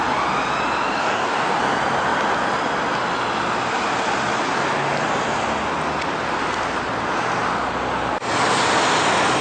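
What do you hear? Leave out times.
Dennis Sabre XL fire engine's siren: a wail rises.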